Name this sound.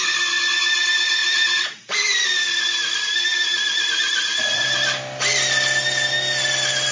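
electric drill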